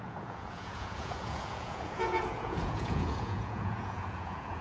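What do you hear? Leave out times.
Interstate traffic with trucks passing, their engine and tyre noise swelling and fading with each pass.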